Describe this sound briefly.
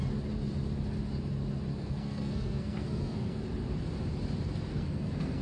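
Coach bus engine and road noise heard from inside the cabin while driving, a steady low rumble.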